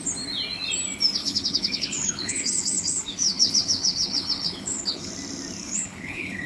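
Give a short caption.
Songbird singing high chirps and fast trills in bursts.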